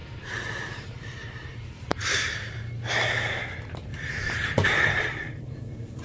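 A person gasping and breathing heavily, four breathy gasps in a row, with two sharp clicks in between.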